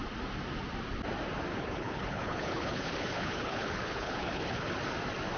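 Small waves breaking in the shallows and surf washing up over a sandy beach, a steady hiss of foam that swells about a second in.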